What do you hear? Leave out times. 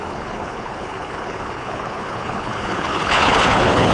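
A 1996 Toyota Tacoma pickup driving fast through a flooded dirt road: its engine grows louder as it nears.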